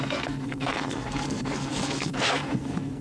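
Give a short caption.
Steady low hum of an idling police patrol car heard from its dashcam, with scattered clicks and rustles.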